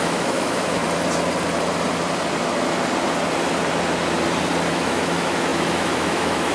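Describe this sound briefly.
Diesel engines of asphalt-paving machinery (paver, road roller and dump truck) running steadily at work, with a constant low engine hum.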